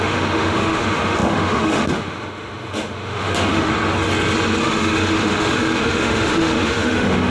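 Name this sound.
pitching machine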